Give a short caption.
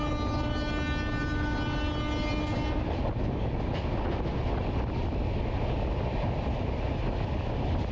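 Indian express train running at speed.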